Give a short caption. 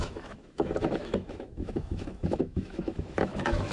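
Rapid, irregular clattering and knocking.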